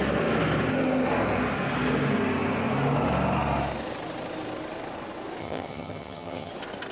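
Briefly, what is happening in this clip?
A four-wheel-drive vehicle crawling along a slow, rough track in low range, its engine running under scattered knocks and rattles.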